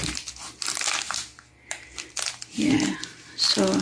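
Clear plastic bag crinkling in irregular crackles as it is handled around a sealed spray bottle, mostly in the first couple of seconds.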